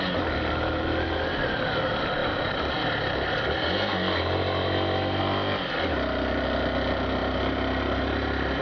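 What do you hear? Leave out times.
Yamaha Factor 150 motorcycle's single-cylinder four-stroke engine running steadily under load while climbing a steep hill, heard from the rider's position with road and wind noise.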